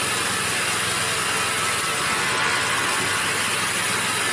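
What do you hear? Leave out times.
Small diesel engine of a portable chain sawmill running steadily with no log in the cut, along with a dense mechanical clatter from the machine.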